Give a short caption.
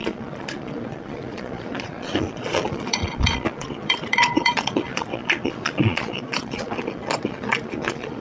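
Close-miked chewing of chicken tacos in soft flour tortillas by two people: a steady run of wet mouth clicks and smacks.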